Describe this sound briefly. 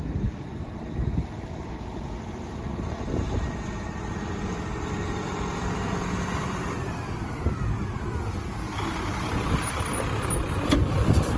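Peterbilt 365 dump truck's diesel engine running as the truck drives up close, getting louder.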